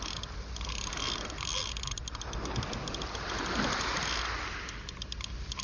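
Large spinning fishing reel clicking and ratcheting in quick runs while a hooked fish is being played.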